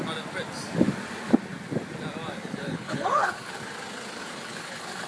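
The engine of an open-top vintage-style car idling with a steady low rumble, under indistinct voices, with two sharp knocks about a second and a half and a second in.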